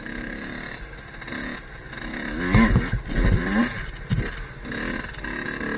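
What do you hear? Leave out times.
Fantic Caballero 50's small two-stroke engine revving up and down as the bike is ridden over rough ground, with rattling and knocks from the chassis on bumps.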